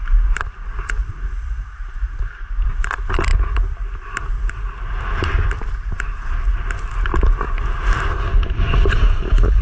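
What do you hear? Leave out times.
Strong wind buffeting the microphone in an uneven, gusting rumble. Over it, skis scrape across wind-crusted snow, with frequent sharp clicks and knocks.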